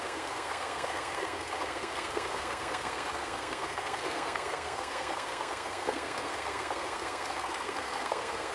Chung Lu Keng River, 桃米里 Puli Township - Stream
Stream, Flow
Zoom H2n MS+XY